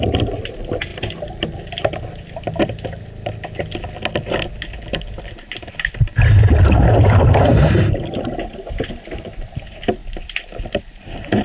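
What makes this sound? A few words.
scuba regulator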